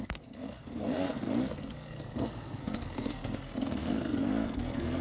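Off-road enduro motorcycle engine revving up and down again and again as the throttle is worked, with a brief drop and one sharp knock about a third of a second in.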